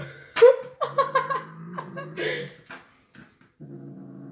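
A woman laughing and giggling. Near the end a steady low hum comes in.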